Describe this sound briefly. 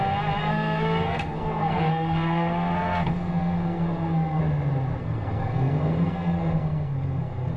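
Abarth 500's turbocharged four-cylinder engine, heard from inside the cabin, pulling hard at high revs around a race circuit. Its pitch drops and climbs back several times as the car brakes for corners and accelerates out.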